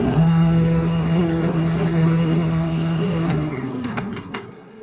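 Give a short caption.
Vacuum cleaner switched on.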